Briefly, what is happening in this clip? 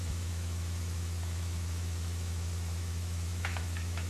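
Steady low electrical hum and hiss of an old home-video recording.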